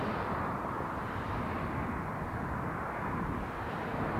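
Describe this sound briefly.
Distant diesel engines of a heritage first-generation diesel multiple unit running as the train approaches.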